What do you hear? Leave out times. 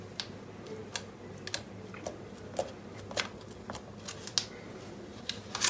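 Fingertips pressing grooves into soft pide dough on a parchment-lined baking tray.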